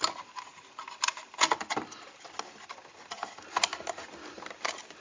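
Hard plastic clicking, knocking and scraping as a black plastic speaker enclosure is worked by hand back into place inside an iPulse jukebox's plastic housing: irregular sharp clicks, several louder knocks among them.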